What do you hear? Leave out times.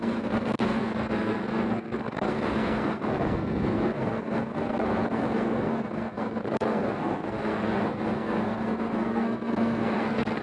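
Snowmobile engine running under way.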